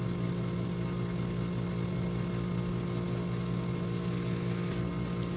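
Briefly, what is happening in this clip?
Steady machine hum with a low drone and several fixed tones above it, not changing in pitch or level.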